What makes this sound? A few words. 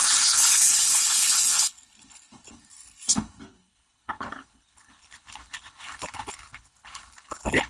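hiss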